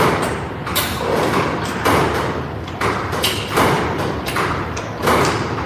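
Close-up eating sounds from a man eating noodle soup: repeated noisy blowing, slurping and chewing, a burst about every second.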